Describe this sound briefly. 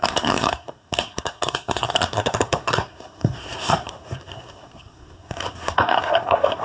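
A deck of tarot cards being shuffled by hand: repeated bursts of rapid flicking and rustling cardstock, with short pauses between the shuffles.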